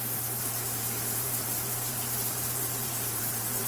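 Steady background hiss with a low, even hum underneath, and no other event.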